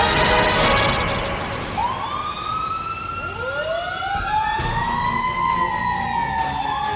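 Fire engine siren winding up about two seconds in over the truck's low engine rumble. A second siren wail rises from lower pitch a little later, and both peak and then slowly fall in pitch.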